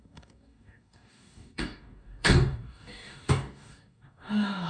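Three knocks, the middle one loudest, as a phone is handled and set down. Near the end comes a short low vocal sound falling in pitch, like a groan.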